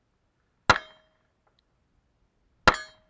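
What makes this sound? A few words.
pistol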